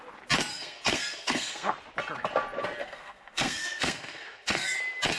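Handgun fired in quick strings, about nine or ten shots, with a short metallic ring after some of them.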